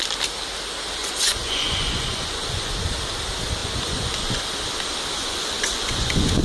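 Wind noise on the microphone, a steady low rumble with a few faint clicks early on, growing louder near the end.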